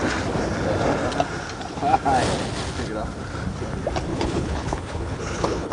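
Low background noise, with a brief faint voice about two seconds in and a few light ticks.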